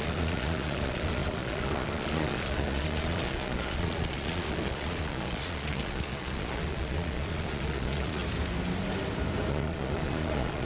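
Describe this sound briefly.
Peter Witt tram running along wet street track, heard from on board: a loud, steady low rumble with rain noise, and a faint whine that rises and falls.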